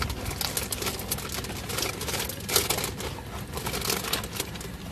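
Close-up chewing of crispy fried chicken strips: irregular wet clicks and crackles from the mouth, over a steady low rumble.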